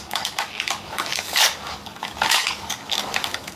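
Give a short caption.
Small plastic wrappers and packaging crinkling and rustling as tiny toy items are unwrapped, with many irregular short crackles and clicks.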